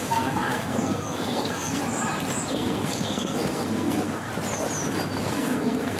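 Small birds chirping in short, high, repeated double notes, over the footsteps of someone walking on a path.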